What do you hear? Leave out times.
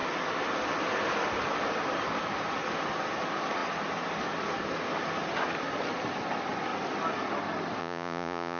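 A hatchback car pulling away and driving off through a slalom course of cones.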